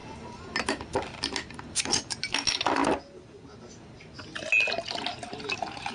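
Glass clinks and knocks as a glass bottle of Hoppy is handled. About four and a half seconds in, a steady fizzing pour of Hoppy into a frosted glass mug begins.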